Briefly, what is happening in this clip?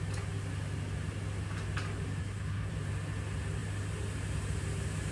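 Diesel engine of a semi-tractor with a dump trailer running steadily at idle, a low constant drone, with a few faint clicks.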